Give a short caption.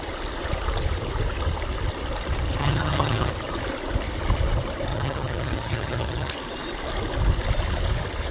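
Pond water rushing and gurgling steadily down an overflow drain pipe through its slotted plastic 'canary cage' trash guard, the guard being cleared of debris.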